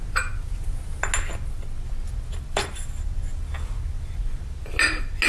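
Small metal tools and parts being handled and set down: a few light clinks, then two sharper clanks in quick succession near the end.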